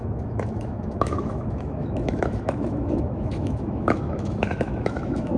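Pickleball paddles hitting the ball from games on several courts: sharp, irregular pops, about a dozen of them, over faint distant voices.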